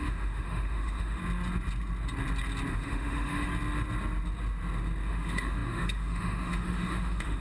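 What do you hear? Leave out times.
Mitsubishi Colt rally car's engine heard from inside the cabin, driven hard with gravel and stones rattling under the car.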